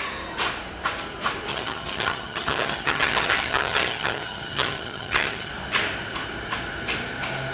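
JR East E233-series electric commuter train pulling out of the station, its wheels clacking over rail joints again and again as it gathers speed, over a steady running noise with a faint electric whine.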